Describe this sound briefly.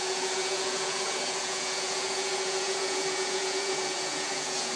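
Tub-style vacuum cleaner running steadily, its motor humming with a constant rush of air through the hose as it sucks at a car's interior carpet.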